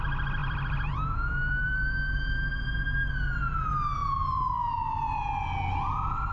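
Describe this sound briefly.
Emergency vehicle siren.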